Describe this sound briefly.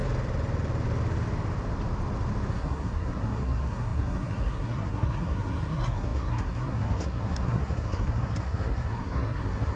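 Small motorcycle's engine running under way in traffic, a steady low hum, with the rush of wind over the microphone.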